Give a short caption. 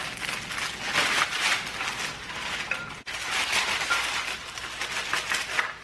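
Clear plastic bag crinkling and rustling in irregular bursts as aluminium kayak paddle sections are pulled out of it, with a few sharp clicks.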